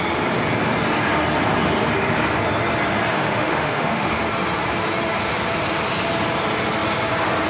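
Steady machinery noise, an even hiss and rumble with no clear rhythm or single events.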